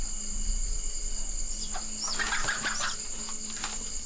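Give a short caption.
Chickens squawking and clucking in the dark, the commotion that gave away a cobra come to raid their eggs.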